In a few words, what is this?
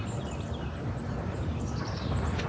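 footsteps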